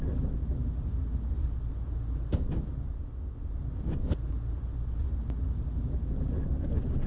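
Steady low rumble, with four sharp metal knocks, one at the start, two in the middle and one near the end, as a man works on a steel log bunk on a flatbed trailer deck.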